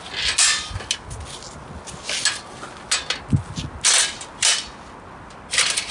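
A series of irregular sharp knocks and clacks, about eight over several seconds.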